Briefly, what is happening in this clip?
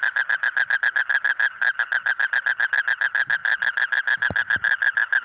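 A yellow-green male frog calling with its throat sac inflated: one long, unbroken, rapidly pulsed trill.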